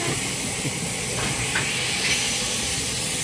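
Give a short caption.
Steady hiss of escaping steam from Southern Railway Battle of Britain class Pacific No. 34070 Manston as it departs, with steam blowing out low around the cylinders.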